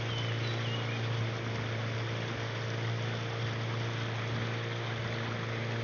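A small boat's engine running at a steady speed under way, with the wake rushing and splashing along the hull.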